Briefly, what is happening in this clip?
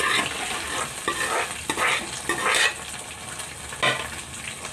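Hot oil sizzling in a kadhai around a cooked greens-and-lentil mixture just tipped into the tempering.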